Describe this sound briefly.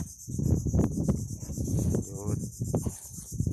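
Steady, high-pitched chorus of insects from the mangroves over a low rumble.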